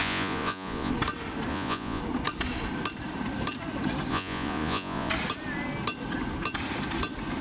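Hammer blows on a handled farrier's top tool held against a draft horseshoe on an anvil, sharp metal strikes at a steady rhythm of about two a second, with the anvil ringing between them.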